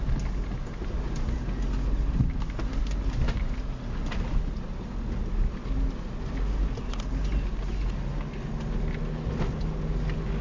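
Inside the cabin of a 1998 Toyota RAV4 driving slowly over uneven grass: its four-cylinder engine runs under a heavy low rumble, with scattered knocks and rattles from the body over the bumps.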